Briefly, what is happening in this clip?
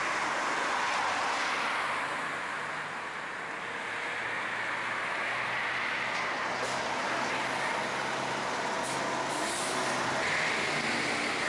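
Street traffic: cars and a city bus running in slow traffic, a steady mix of engine and tyre noise.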